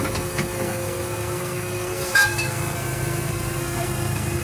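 Metal clinks and clanks of gear on a fishing boat's deck over the steady hum of the boat's engine. There is one loud clank about two seconds in, and the sound drops out for an instant near the end.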